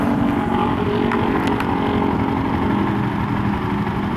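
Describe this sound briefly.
Motorcycle engine idling steadily.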